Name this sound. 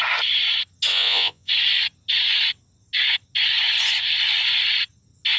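spirit box app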